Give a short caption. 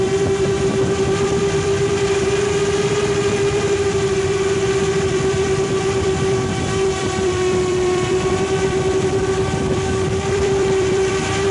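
Quadcopter's motors and propellers running with a steady, high buzzing hum, heard up close from a heavy phone slung beneath the drone, so the motors are working under load.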